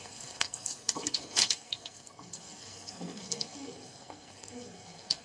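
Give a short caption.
Palm-fruit (tal) batter fritters deep-frying in hot oil over a low flame.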